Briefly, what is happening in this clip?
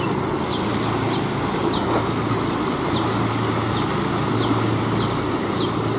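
Steady rush of a flowing river.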